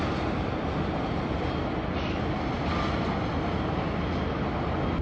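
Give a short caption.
Steady outdoor din with a low hum underneath, like wind and distant traffic.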